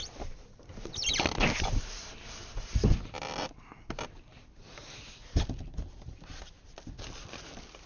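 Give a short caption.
Unpacking noises: a cardboard box scraping and being tipped, plastic packing bag rustling, and several dull knocks as a bagged sewing machine and its foam packing are lifted out and set on a table.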